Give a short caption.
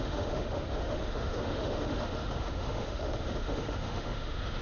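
Triumph Scrambler 1200 XE's parallel-twin engine running steadily on the move, mixed with heavy wind rushing over the microphone.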